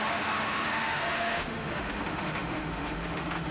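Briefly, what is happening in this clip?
Mitsubishi Lancer race car's engine at hard throttle, heard from inside the cabin.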